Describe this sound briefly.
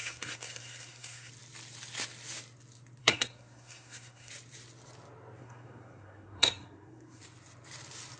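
Plastic bags crinkling and rustling as they are handled, with about a dozen sharp clicks of hard Ayilo clay discs knocking together as they are set down in a stack.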